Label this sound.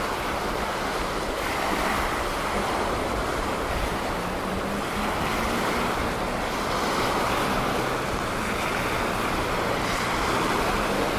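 waves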